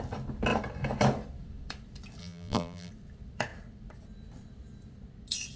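A few knocks and clicks of things being handled and set down on a desk, the sharpest just under a second in; near the end, a short hiss as an aerosol can is sprayed.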